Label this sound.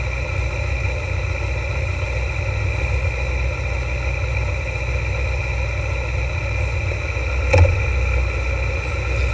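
motorcycle engine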